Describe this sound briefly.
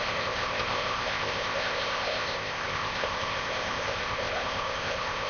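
Engines running steadily.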